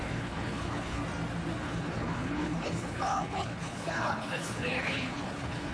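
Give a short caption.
A steady, loud low machine hum.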